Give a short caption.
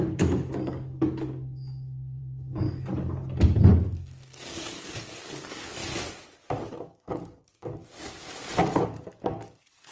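Clear plastic fridge storage bins and food packages being handled, with light plastic knocks and thunks and bursts of crinkling and rustling.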